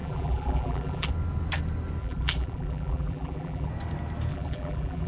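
Steady low mechanical hum, with a few sharp clicks and ticks over it.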